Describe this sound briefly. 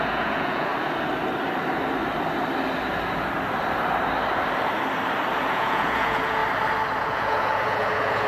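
Jet engines of a Boeing 777-200ER running at low taxi thrust as the airliner rolls past: a steady rumbling jet noise.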